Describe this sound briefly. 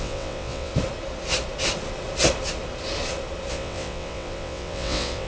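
A few short scrapes and taps as a wax candle is shaved with a knife and handled on a cardboard-covered table, over a faint steady hum.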